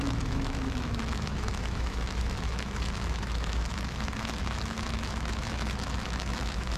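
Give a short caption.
Heavy freezing rain falling steadily onto pavement and street surfaces, over a low rumble.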